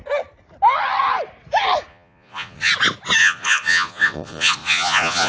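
A man's voice sped up by fast-forwarding, high-pitched and squeaky: short separate calls at first, then rapid, continuous chatter from about two and a half seconds in.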